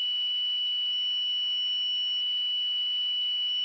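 Low-air warning alarm of a self-contained breathing apparatus: one steady, unbroken high-pitched tone. It signals that the air cylinder has reached the preset safe minimum needed to escape from the space.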